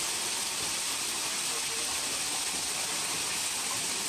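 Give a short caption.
Small waterfall: a thin stream of water spilling down granite boulders, a steady rushing splash that cuts in abruptly a moment in.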